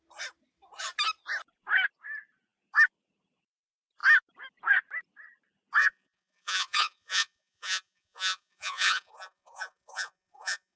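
Black-crowned night herons calling: short, harsh calls, spaced out with a couple of pauses at first, then coming in quick succession through the second half.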